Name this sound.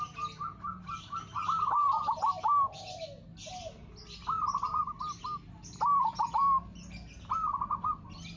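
dove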